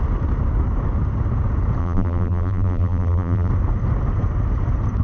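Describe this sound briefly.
Motorcycle engine running steadily under way on a dirt and gravel track, heard from the rider's own bike.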